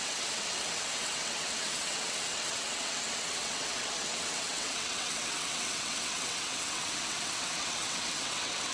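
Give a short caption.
Black 5 steam locomotive standing with its safety valves blowing off: a loud, steady rush of escaping steam that does not change, the sign of a boiler at full working pressure.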